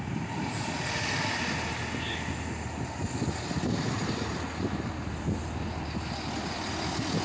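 GWR Class 165/166 Turbo diesel multiple unit running past along the platform: a steady diesel drone and wheel-on-rail hiss, with irregular low knocks from the wheels and running gear.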